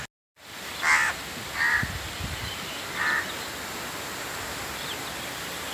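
Crows cawing: one caw at the very start, a brief cut-out, then three single caws about a second apart over a faint steady outdoor background.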